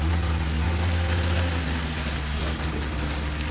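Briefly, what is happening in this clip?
Diesel engines of loaded logging trucks running at low speed.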